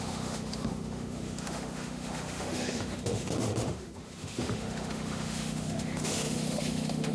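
A landing net splashes through the water of a fish transport tank, loudest about three and a half seconds in. Near the end water pours and trickles off the net as it is lifted out full of carp. A steady motor hum runs underneath.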